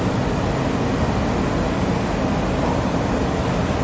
S-Bahn-Station-leisesRauschen-DongCorona-Durchsage
Empty city train station, in the middle comes an announcement about Corona measures, signaled by a ding-dong.
covid-19, loudspeaker, quiet, station, subway